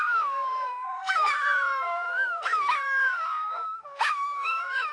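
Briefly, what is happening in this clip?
A pack of Siberian huskies, with a chihuahua joining in, howling together. Several voices overlap, each sliding up and down in pitch, in one long unbroken chorus.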